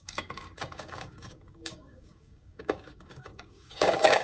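Chunks of orchid bark clicking and rattling as hands pick them out of a clear plastic tub and press them into a plastic pot around a phalaenopsis. A louder rattling rustle about four seconds in as a hand digs into the tub of bark.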